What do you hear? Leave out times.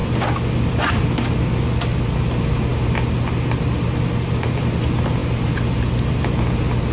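Occasional light clicks and knocks of a wooden dash gauge panel being handled and pushed into a car dashboard.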